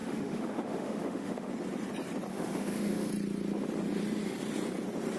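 Motorcycle being ridden along a street: a steady engine hum with wind rushing over the microphone, the hum clearest around the middle.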